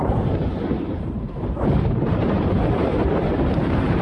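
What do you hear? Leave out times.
Wind buffeting the microphone of a camera on a moving bicycle, a loud rumbling rush over road noise.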